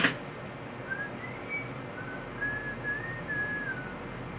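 A person whistling a slow tune, a string of held notes that slide from one to the next. A sharp click of handling sounds just after the start.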